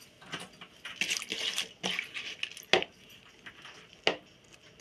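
Brine-soaked shredded red cabbage being pressed down into a glass jar by hand, with wet handling and dripping noise. Two sharp knocks of the glass jar come about three and four seconds in.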